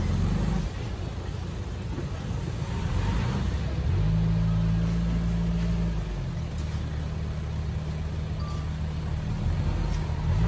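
Small bulldozer's diesel engine running under load, its speed rising about four seconds in, easing back a couple of seconds later and rising again near the end.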